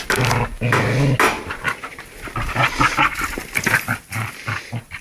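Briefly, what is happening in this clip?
Kelpies growling in short repeated bouts, with scuffling and clicking noises as they tussle over something on the ground.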